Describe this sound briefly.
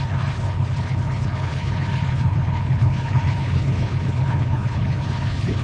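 Steady low rumble of wind buffeting the microphone, with faint footsteps on dry ground.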